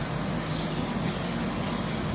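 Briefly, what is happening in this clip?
Steady low mechanical hum with the wash of churning water from the shrimp-fishing pond, its water kept in constant motion.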